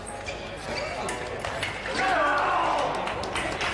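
Foil fencers' footwork on the piste, with shoes stamping and squeaking and short clicks of blade contact. About halfway through comes a loud wavering voice that falls in pitch, the kind of shout fencers give as a touch is scored.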